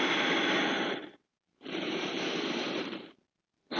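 A woman's deep breathing: a long, louder breath fading out about a second in, then a second, quieter breath, with dead silence between them.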